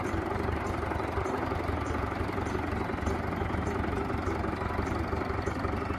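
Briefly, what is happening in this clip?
Wheeled excavator's diesel engine running steadily while it digs and swings soil.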